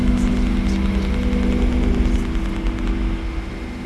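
A low ambient drone of several held tones over a soft hiss, fading out gradually.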